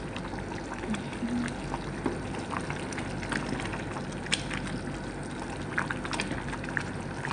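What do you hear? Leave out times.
Wooden spoon stirring a thick, simmering cream-based prawn gravy in a pot: a steady wet stirring sound with many small scattered clicks.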